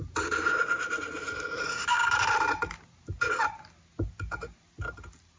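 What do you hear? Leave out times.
Felt-tip permanent marker drawn over tracing paper on a bisque plate: short, uneven scratching strokes with pauses between them, some carrying a thin squeak.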